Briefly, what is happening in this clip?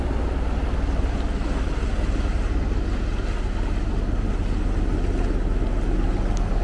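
Steady wind rumbling on the microphone, mixed with sea surf washing among coastal rocks.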